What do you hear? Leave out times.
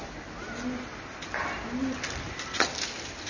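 Pigeons cooing.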